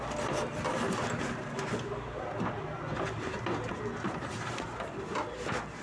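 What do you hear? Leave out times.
Scattered faint clicks and taps, about seven of them at uneven intervals, over a quiet background with a faint steady tone.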